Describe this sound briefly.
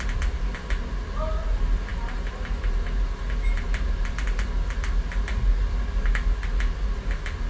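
Typing.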